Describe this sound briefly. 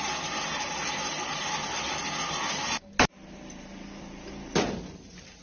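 Hand hammer striking a red-hot billhook blade on a small anvil.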